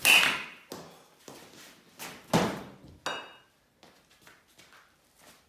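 Baseball bat striking a ball off a batting tee: a loud sharp crack with a short metallic ping. Two more loud knocks follow, about two and three seconds in, the second with a brief ring, then fainter scattered taps.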